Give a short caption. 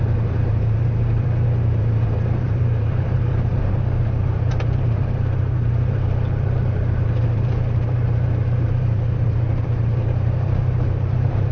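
ATV engine running steadily while riding a trail, a constant low hum with no big changes in speed.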